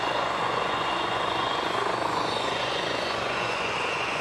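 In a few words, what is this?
helicopter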